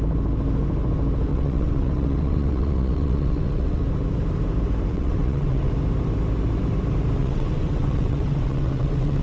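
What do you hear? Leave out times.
Helicopter in flight: a loud, steady drone of engine and rotor over a deep low rumble.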